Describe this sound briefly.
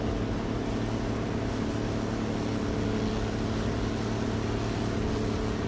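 Gleaner R72 combine running steadily while harvesting soybeans: a constant engine drone with a low hum and the noise of the machinery.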